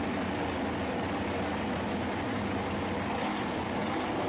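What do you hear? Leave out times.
A 1968 Camaro drag car's engine running at a loud, steady idle at the starting line, with no full-throttle launch.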